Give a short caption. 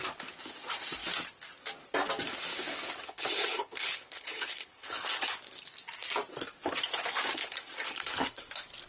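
Unboxing a printer: the cardboard box flaps are opened and plastic packaging bags crinkle and rustle, with irregular crackles throughout.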